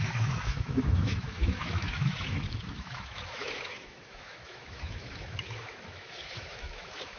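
Water splashing and sloshing around a hooked rohu as it is drawn in through the shallows to the angler's feet, with wind rumbling on the microphone.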